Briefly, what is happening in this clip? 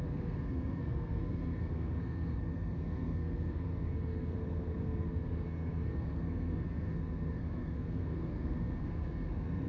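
Jet airliner in flight, heard from inside the cabin beside the wing: a steady, unbroken low rumble of engine and airflow noise with a few faint steady hums over it.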